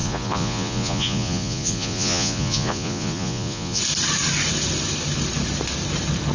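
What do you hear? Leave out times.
Batter-coated brinjal slices frying in hot oil in a pan.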